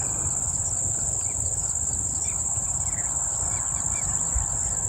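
Insects trilling in one steady, unbroken high-pitched buzz, with a few faint short bird chirps and a low rumble underneath.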